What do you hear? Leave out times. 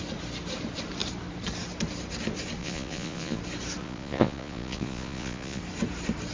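Foam ink-blending brush rubbing ink onto embossed cardstock.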